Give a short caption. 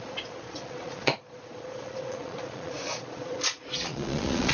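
Kitchen handling sounds.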